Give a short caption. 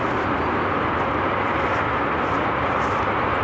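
Steady, even distant vehicle noise, with faint high chirps now and then.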